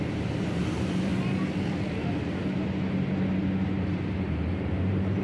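Light-rail car in motion, heard from inside the car: a steady running hum with the rumble of wheels on the rails.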